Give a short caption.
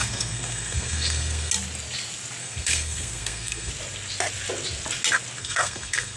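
Ground pork, cabbage and carrot sizzling in a metal wok, with a steady hiss. A spatula stirs the mixture and now and then strikes or scrapes the wok with sharp clacks, at irregular intervals.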